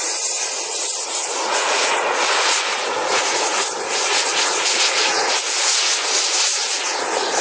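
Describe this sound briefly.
Gas torch hissing steadily as its flame plays on a hardcover book.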